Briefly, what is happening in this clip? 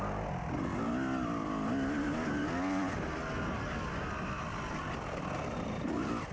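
Yamaha YZ250 two-stroke motocross engine being ridden hard. Its pitch climbs and drops back over and over as the throttle opens and closes.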